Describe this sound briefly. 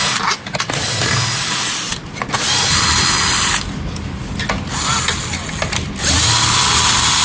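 Bosch cordless drill-driver with a long screwdriver bit backing screws out of a metal casing.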